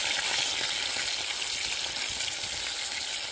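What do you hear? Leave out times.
Chicken breast frying in olive oil in a cast-iron skillet.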